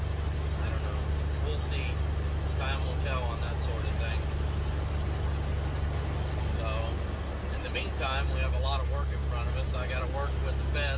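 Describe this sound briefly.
Heavy truck's diesel engine droning steadily inside the cab while driving.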